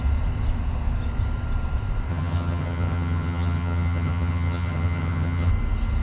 wastewater treatment plant, Marsaskala, Malta - sounds of purification devices
Wied il-Għajn, Malta, 7 April 2017